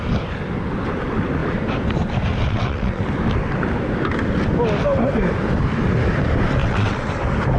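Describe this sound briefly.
River whitewater rushing and splashing around an inflatable kayak as it is paddled into a rapid, growing louder as the boat enters the rough water, with wind and spray buffeting the camera's microphone.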